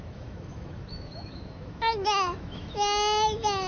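A child's high voice singing: a short call that falls in pitch about halfway through, then two held notes near the end. Before it, two seconds of quiet background with faint high chirps.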